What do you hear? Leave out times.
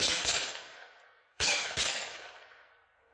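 Rossi RS22 semi-automatic .22 LR rifle firing CCI Stinger hyper-velocity rounds: about seven sharp shots in uneven pairs, each trailing off in a short echo. The blowback action cycles every round without a failure.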